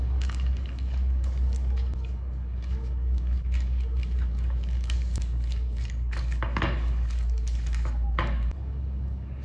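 A clear plastic bag crinkling and rustling as hands lay it over banana pieces on a wooden cutting board, with a few sharp handling clicks, the loudest about six and a half and eight and a half seconds in. A steady low hum runs underneath.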